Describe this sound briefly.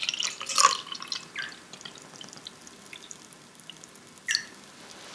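Milk poured into a clear drinking glass.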